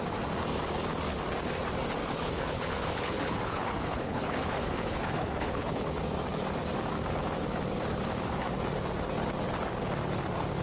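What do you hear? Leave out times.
Motorbike engine running steadily while riding, its drone shifting a little in pitch with speed, under wind noise on the microphone.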